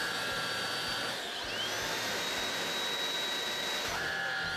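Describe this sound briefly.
Two vacuum cleaner motors running in turn: a Grobtech V-Scan 300 cordless vacuum and an older household vacuum.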